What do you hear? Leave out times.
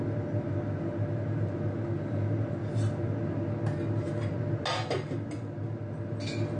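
Metal spoon stirring and scraping in a steel cooking pot.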